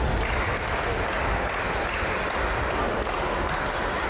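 Echoing hubbub of a busy badminton hall: a steady mix of many distant voices and play, with a few sharp ticks and short high squeaks.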